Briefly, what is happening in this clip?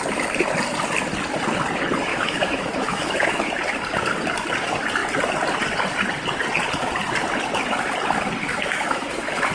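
Mountain stream water pouring between boulders into a pool: a steady splashing rush.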